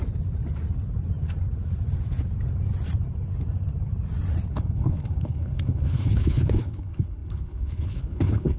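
Cardboard cartons and bottled goods being shifted around inside a metal van cargo box: scattered knocks and scrapes, busiest about two-thirds of the way through. A steady low rumble runs underneath.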